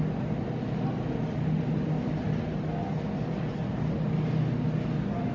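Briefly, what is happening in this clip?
Steady low mechanical hum of a supermarket's refrigerated display cases and store machinery, with a few faint clicks.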